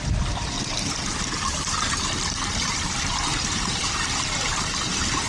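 Small artificial waterfall in a rockery stream, water trickling and splashing steadily over stones.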